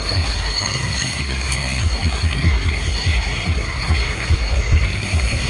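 Barge tug's diesel engine running steadily, a low uneven throb, with a faint steady high whine above it.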